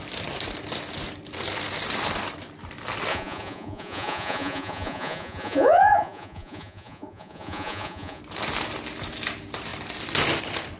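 Clear plastic flower sleeve crinkling and rustling in bursts as a bouquet is handled and its stems are pulled out. About five and a half seconds in there is one short pitched squeak that rises and falls, the loudest sound.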